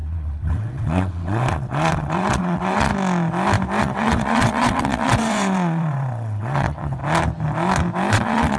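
Tuned 720 hp 2016 BMW M5's twin-turbo V8 revved twice through its exhaust: the pitch climbs for about four seconds and falls back, then climbs again near the end, with rapid crackling during each rev.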